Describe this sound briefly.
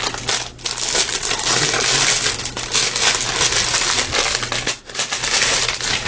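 Packaging crinkling and rustling as it is handled and opened, in irregular stretches with short breaks.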